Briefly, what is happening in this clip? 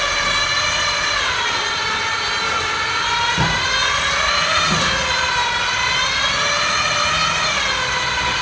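Electric drive motor of a Zonzini Domino stair climber whining as it climbs a staircase under a 160 kg load.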